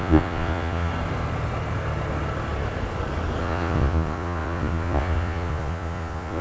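Small motorcycle engine running steadily at low speed as the bike rides slowly through traffic, with two short thumps in the first half second.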